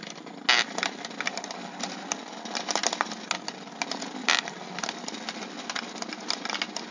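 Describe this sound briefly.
Several Hexbug Nano vibrating micro-robots buzzing as they skitter around a clear plastic arena, with rapid irregular clicks and rattles as they knock against the plastic walls and each other.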